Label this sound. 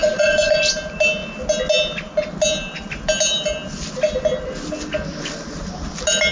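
cowbell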